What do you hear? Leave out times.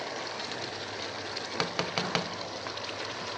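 Curry gravy sizzling in a pot as yogurt is poured into the hot oil.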